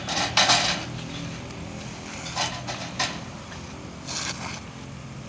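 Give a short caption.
Steel scaffolding pipes clanking and scraping as they are dropped onto a stack of pipes.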